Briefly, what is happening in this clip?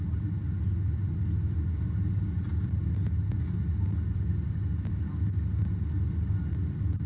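Steady low rumble with a thin, steady high-pitched whine over it, with no change throughout.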